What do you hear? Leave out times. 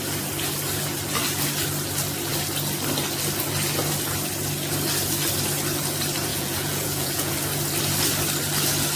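Flour-coated chicken pieces deep-frying in hot oil in a pan, sizzling steadily, over a steady low hum.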